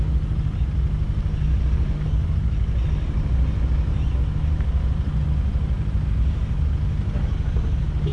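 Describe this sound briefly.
Motor scooter engine running with a steady low rumble, close to the scooter-mounted camera.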